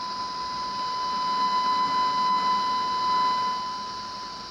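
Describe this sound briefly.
Steady whistling tone of about 1 kHz with fainter overtones over a hiss: the audio demodulated by an experimental 2 GHz RF circuit.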